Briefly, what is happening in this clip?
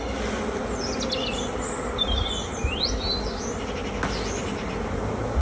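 Honeybees buzzing in a steady hum around an opened hive while brood frames are lifted out.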